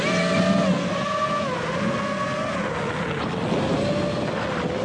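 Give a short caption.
FPV racing quadcopter's motors and props (T-Motor F60 Pro on 6S, Ethix S4 propellers) whining in flight, the pitch rising and falling constantly as the throttle changes, recorded by the GoPro mounted on the drone.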